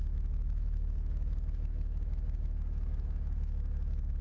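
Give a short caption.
Audi A4 3.0 V6 on its stock exhaust, miked right at the tailpipe.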